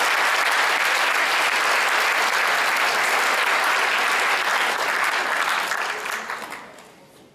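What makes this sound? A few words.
applause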